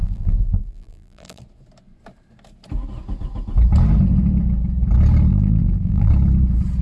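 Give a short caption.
Petrol car engine with no exhaust fitted, on year-and-a-half-old fuel after long standing.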